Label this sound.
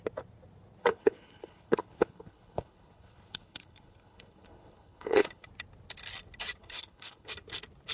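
ratchet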